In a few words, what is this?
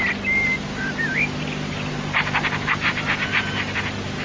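dog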